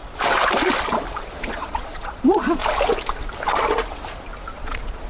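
Hands splashing and stirring in shallow stream water, in a few separate bursts, with brief vocal sounds between them.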